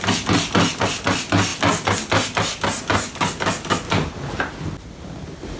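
Trigger spray bottle squirted rapidly at window glass, a quick string of short hisses about five a second, stopping about four and a half seconds in.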